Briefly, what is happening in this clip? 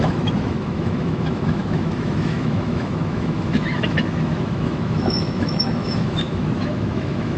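Multi-cab's engine running steadily with road noise, heard from on board while riding.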